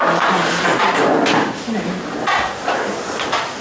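Folded paper being handled and worked by hand: a series of sharp clicks and rustles, spaced irregularly.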